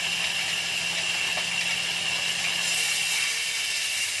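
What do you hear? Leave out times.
Old diesel engine running steadily, belt-driving a band sawmill, with a steady high whine from the saw drive.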